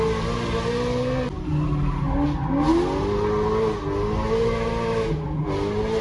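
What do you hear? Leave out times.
Car engine, heard from inside the cabin, driven hard: the revs climb and drop back over and over as the driver accelerates and lifts between bends, with tyres skidding and squealing at times.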